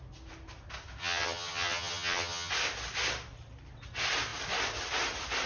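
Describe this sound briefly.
Long-handled stiff-bristled brush scrubbing a wet, soapy rug on a tiled floor.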